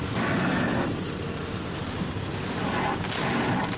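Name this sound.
rain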